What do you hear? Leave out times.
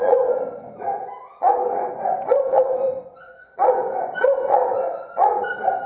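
Several kennelled shelter dogs barking and howling over one another in repeated bursts.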